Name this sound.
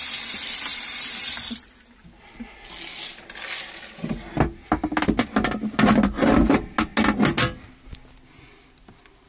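water tap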